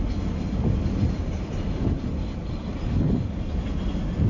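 Freight cars rolling past: steel wheels rumbling steadily on the rails, with an uneven clack about every second as the wheel sets go over the rail joints.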